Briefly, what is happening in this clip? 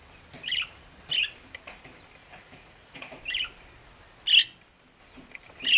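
Caged budgerigars chirping and warbling.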